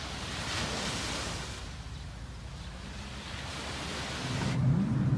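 Sea waves washing with wind noise. About two-thirds of the way through, the sound cuts abruptly to a deep, wavering low rumble that grows louder.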